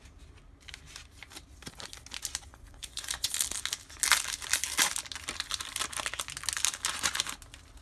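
Light clicks of a stack of trading cards being handled, then from about three seconds in the foil wrapper of a Bowman baseball card pack being torn open and crinkled.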